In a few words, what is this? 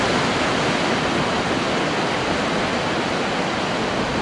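surf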